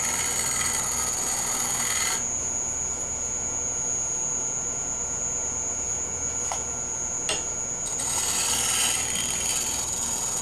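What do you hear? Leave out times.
Wood lathe spinning a wooden vessel with a steady high whine. A gouge shear-cuts the turning wood, a hissing scrape that comes in stretches as the tool is worked across the surface.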